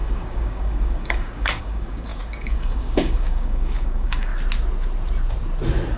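Scattered light clicks and clinks of small metal engine parts and tools being handled on a workbench during a moped engine teardown, the sharpest click about one and a half seconds in.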